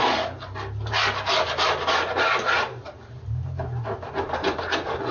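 Spatula stirring and scraping across the bottom of a large cast iron skillet of sausage gravy, in repeated strokes with a short break just past the middle.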